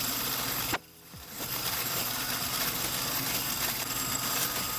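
Drill press motor running steadily as a 1/16 inch bit drills stitching holes through a leather sheath. About a second in there is a sharp click and a short lull before it runs steady again.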